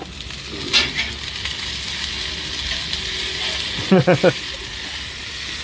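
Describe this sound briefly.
Sliced steak, peppers and onions sizzling on a griddle in a gas grill.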